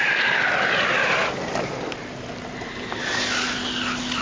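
Wheels rolling fast on asphalt with wind rush. A loud hiss for the first second and a half, then quieter rolling noise with a steady low hum from about two seconds in.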